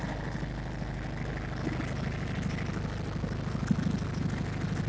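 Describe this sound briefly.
Boat engine running steadily under way.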